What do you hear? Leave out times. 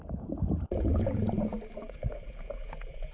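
Muffled underwater sound from a camera held below the surface: water sloshing and bubbling, with many scattered clicks and crackles.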